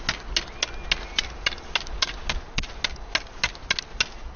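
Rattan sticks clacking together in a Filipino double-stick (Kali) partner drill: a steady run of sharp wooden strikes, about three to four a second, that stops shortly before the end.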